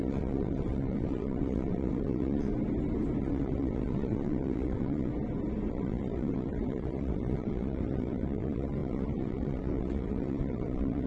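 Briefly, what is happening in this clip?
In-car noise of an MTR Island Line M-Train running between stations: a steady, loud rumble of wheels and running gear that holds even throughout.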